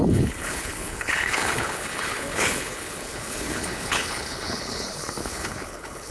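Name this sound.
wind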